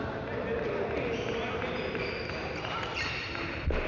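Table tennis ball in play in a large quiet hall: a serve and a short rally of light ball clicks on bats and table, ending with a low thump near the end.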